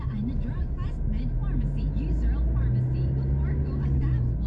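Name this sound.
car interior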